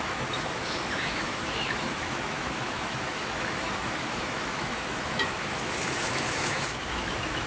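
Steady rushing of water at a dam, with a few faint bird chirps in the first couple of seconds. A click a little past five seconds in is followed by a short, high rattling burst.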